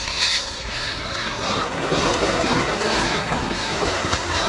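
Sea waves washing against the shore, with wind buffeting the microphone, while a spinning reel is cranked against a hooked fish.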